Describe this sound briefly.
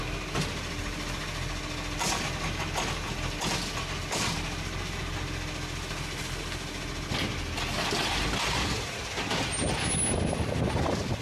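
Side-loading garbage truck's diesel engine running steadily as the truck creeps forward.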